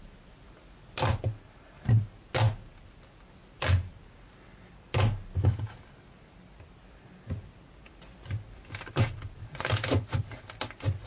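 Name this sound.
slime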